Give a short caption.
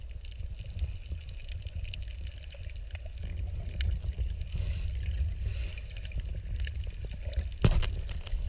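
Underwater ambience picked up by a submerged camera.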